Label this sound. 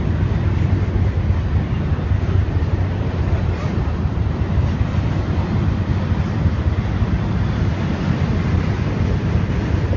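freight train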